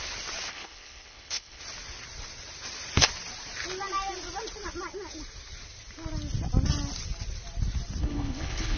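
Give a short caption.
Leaves and stalks of tall millet rustling and brushing past as people walk through the crop, a steady soft crackling hiss.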